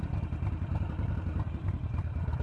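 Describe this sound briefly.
Harley-Davidson Sportster Forty-Eight's air-cooled V-twin engine running as the bike rolls at low speed, a steady low rumble of rapid firing pulses.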